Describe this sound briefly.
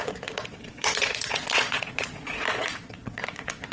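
Crinkling of a small silver anti-static plastic bag as hands work thermal pads out of it.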